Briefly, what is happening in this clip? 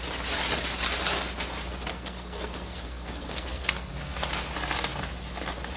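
Nylon softbox diffuser fabric rustling and crinkling in irregular scratchy bursts as it is handled and pressed into place along its Velcro edges.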